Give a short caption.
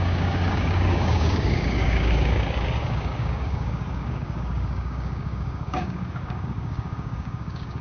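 A motor vehicle passing and driving off.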